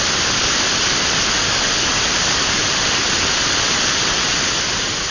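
Steady white-noise hiss like a television showing static, starting to fade out near the end.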